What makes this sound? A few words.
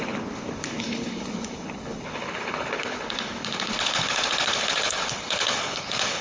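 airsoft gun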